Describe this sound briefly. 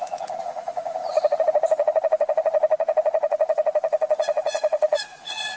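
Toads calling in chorus.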